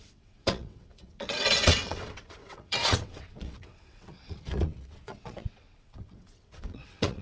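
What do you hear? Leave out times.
Metal pipes knocking and clanking as they are handled and loaded into a pickup truck bed: a string of separate knocks.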